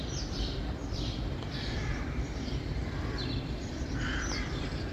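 Birds chirping over a steady low rumble: a short, high, falling call repeats about every three quarters of a second.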